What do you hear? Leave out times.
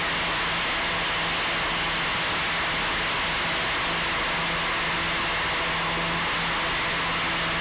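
Steady buzz of the Gaui 500X-S quadcopter's electric motors and propellers at a hover, heard through the downlinked analog audio channel under a constant loud hiss. The pitch holds even throughout.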